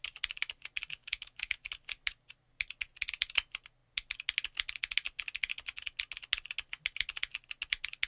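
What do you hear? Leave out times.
Continuous fast typing on a GMMK Pro keyboard with Glorious Raptor clicky switches and Glorious Polychroma keycaps.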